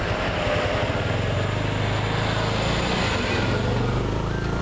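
Bajaj Avenger 220 motorcycle's single-cylinder engine running steadily as the bike rides along, under a continuous wash of road and wind noise.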